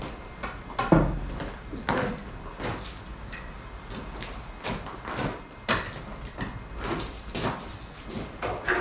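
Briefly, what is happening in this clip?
Scattered knocks and clunks of wooden lath and a steel feeder frame being handled and set down.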